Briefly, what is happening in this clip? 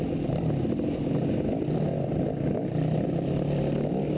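Dirt bike engine running hard along a trail, heard from the rider's helmet, its pitch rising and falling as the throttle is opened and rolled off.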